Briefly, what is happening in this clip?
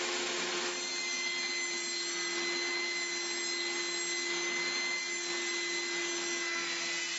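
Benchtop table saw running steadily and ripping quarter-inch Masonite hardboard, a constant motor hum and whine under the hiss of the blade.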